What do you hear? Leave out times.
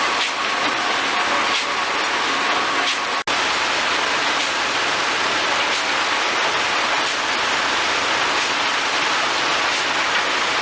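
Coal washing plant machinery running: a loud, steady rushing din of conveyors with wet coal pouring through chutes.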